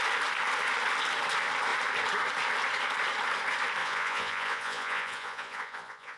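Audience applauding, a dense crowd of hand claps that tapers off near the end and then cuts off suddenly.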